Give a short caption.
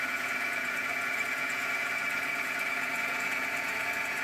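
Bomar STG 260 GA automatic metal-cutting band saw running, its drive and blade giving a steady whine of several tones.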